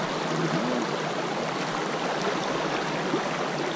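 Shallow river riffle running over stones: a steady rush of flowing water.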